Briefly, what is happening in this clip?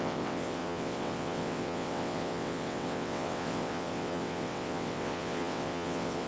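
Shallow, fast-flowing river rushing over rocks.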